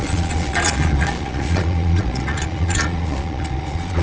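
A few light metallic clinks and taps as a steel mounting bracket and its long bolts are handled and fitted into a scooter's fuel-filler opening. They come over a steady low rumble and a faint constant hum.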